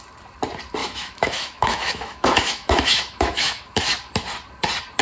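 Metal chopsticks scraping against the inside of a paper cup-noodle cup as saucy stir-fried instant noodles are pulled out onto a steel plate, in short strokes about three a second that start about half a second in.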